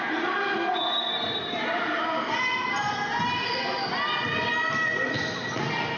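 A basketball bouncing on a hardwood gym floor, with short high squeaks and voices in the echoing hall.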